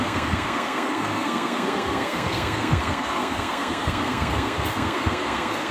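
Steady whooshing background noise like a running fan, with faint pencil strokes on paper as two letters are written into a workbook.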